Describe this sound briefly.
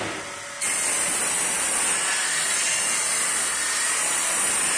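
Circular table saw running with a steady high whine as board panels are pushed through the blade.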